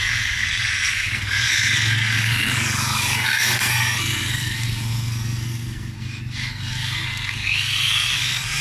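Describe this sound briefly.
Electric-powered Team C TS4 RC short course truck running up and down the street. Its motor whine rises with each burst of throttle, over tyre noise on the asphalt.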